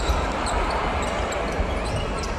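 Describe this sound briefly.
Live sound of a basketball game in an arena: crowd noise and voices, with the ball bouncing on the court.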